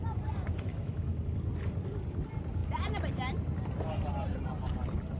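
Steady low drone of a boat engine running nearby, with light wind noise on the microphone.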